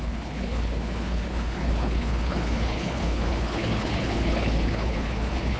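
Steady low rumble of road traffic, growing a little louder about one and a half seconds in as heavier vehicles pass.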